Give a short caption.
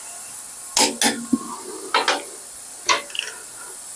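Click-type torque wrench clicking as cylinder head bolts reach their set torque.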